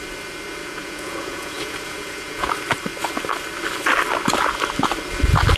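Footsteps through dry forest undergrowth: a run of small snaps and rustles that starts faintly about halfway and grows louder. A low thud comes just before a man starts speaking at the end.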